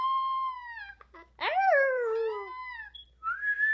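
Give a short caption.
Four-week-old wolf pup howling.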